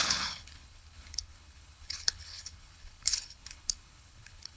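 A short breathy rush of air blown onto the embers of a small twig fire, then a few sharp light clicks spaced about a second apart.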